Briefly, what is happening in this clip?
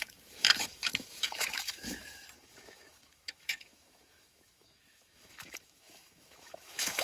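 Steps through shallow creek water and gravel: water sloshing and splashing in irregular bursts, with a few sharp clicks.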